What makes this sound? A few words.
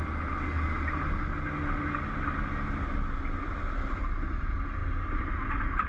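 truck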